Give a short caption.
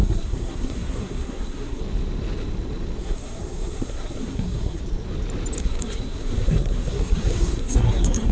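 Wind buffeting the microphone of a camera on a tandem paraglider in flight: a steady low rumble of rushing air.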